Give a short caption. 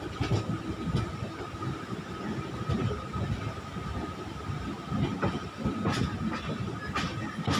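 Express train running, heard from inside a passenger coach: a steady rumble with a faint high whine and wheels clacking irregularly over the rails.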